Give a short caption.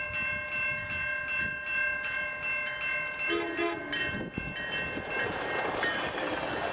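A crossing bell rings steadily with even strikes while a GO Transit commuter train comes closer.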